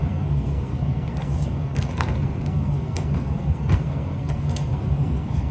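Scattered rustles and light taps as a towel and a paper bag of plaster casting powder are handled at the counter, over a steady low hum.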